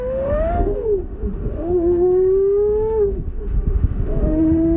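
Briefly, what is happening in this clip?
Porsche Carrera GT's 5.7-litre V10 under hard acceleration.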